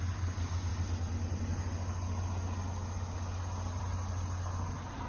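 VIA Rail 'Canadian' diesel train idling at the platform: a steady, low throbbing hum over a light hiss, fading about five seconds in.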